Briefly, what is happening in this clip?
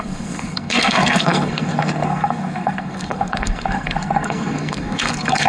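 Live yabbies being handled in a wet wire-mesh drop net: scattered wet clicks, scrapes and rustles of shells and mesh, with a few sharper knocks.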